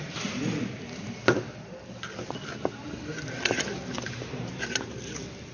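Items being handled in a pile of used clothing and leather belts: a few sharp clicks and knocks, the loudest about one and a half seconds in, over a faint murmur of voices.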